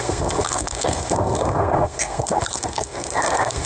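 Unintelligible whispering right up against a microphone, made up of soft breathy bursts and dense, small, wet mouth clicks and lip smacks.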